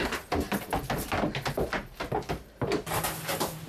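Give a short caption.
Hurried footsteps of people running on a path and on wooden stairs: a dense, irregular patter of thuds and scuffs.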